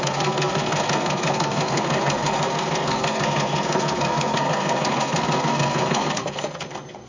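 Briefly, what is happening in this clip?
Bernina 440 sewing machine stitching at speed during free-motion ruler quilting, the needle going in a rapid, even rhythm.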